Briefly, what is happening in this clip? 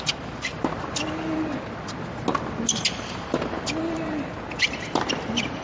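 Tennis rally: a long run of sharp racket hits and ball bounces on a hard court, with short player grunts. Crowd noise rises before and after the rally and is cut off suddenly each time.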